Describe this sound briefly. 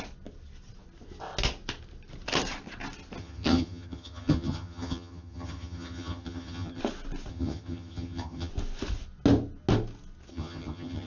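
Cardboard shipping case being opened and unpacked by hand: flaps and packing rustling and tearing, broken by a series of sharp knocks and thuds as the shrink-wrapped card boxes are lifted out and stacked.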